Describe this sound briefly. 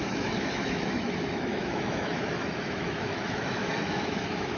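Vintage steam-hauled passenger train passing close by, a steady rumble of its wheels on the rails.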